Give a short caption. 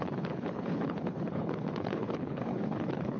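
Wind rushing over the microphone of a skier moving fast downhill, with the skis scraping over the snow underneath. Steady and loud throughout.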